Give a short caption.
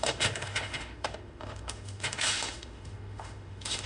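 Paper trimmer cutting black cardstock.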